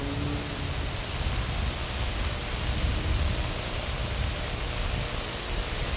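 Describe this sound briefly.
Half-track snow buggy's motor running as it drives off across the snow.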